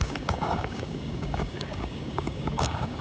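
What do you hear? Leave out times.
Footsteps on rock and gravel: a handful of separate hard knocks and crunches.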